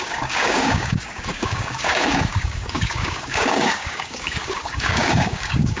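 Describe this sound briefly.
Muddy water being bailed out of a shallow ditch with a plastic bucket.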